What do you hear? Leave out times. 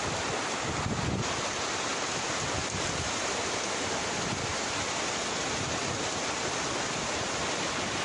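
Steady rain falling on corrugated metal roofing, a dense, even hiss of drops.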